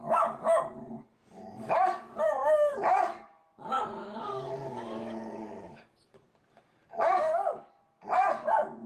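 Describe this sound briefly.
Two miniature schnauzers barking in rapid runs of short, high barks with brief pauses between runs, plus a couple of longer drawn-out vocal sounds in between.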